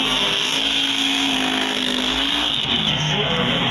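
NASCAR stock car's V8 held at high revs during a victory burnout, the rear tyres spinning and smoking. About two and a half seconds in, the engine note drops, then rises and falls as the revs are worked.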